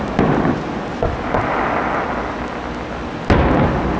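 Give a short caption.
Aerial firework shells bursting overhead: four loud booms and a smaller pop.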